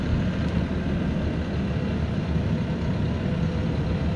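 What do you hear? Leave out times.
Diesel engine of a loaded truck running steadily in a low gear as it creeps down a steep, rutted dirt slope.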